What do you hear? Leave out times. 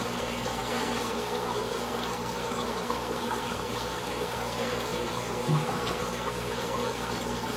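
Aquarium water bubbling and trickling from the air-driven sponge filters and air stream, with a steady faint hum underneath.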